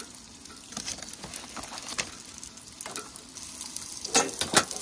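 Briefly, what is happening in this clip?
Food sizzling in a frying pan as it is stirred, with scattered knocks against the pan.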